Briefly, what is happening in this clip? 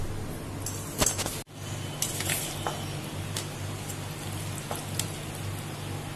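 A metal spoon and ladle scraping and clinking against stainless steel bowls as food is served, a few short clinks and knocks over a low steady hum.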